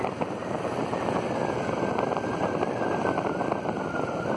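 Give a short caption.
Royal Enfield single-cylinder motorcycle engine running while riding along a road, with wind buffeting a helmet-mounted microphone. A thin high whine drifts slowly lower throughout.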